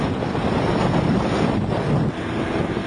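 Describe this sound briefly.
Strong wind buffeting the microphone in uneven gusts, with a low vehicle engine rumble underneath.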